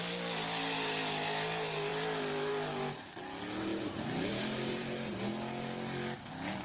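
Mud-racing buggy's engine at full throttle, a high, steady revving note with a hiss over it. It drops briefly about three seconds in, climbs again, and falls off near the end.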